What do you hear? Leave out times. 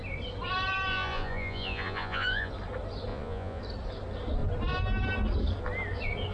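Budgerigar chirping: short rising and falling chirps.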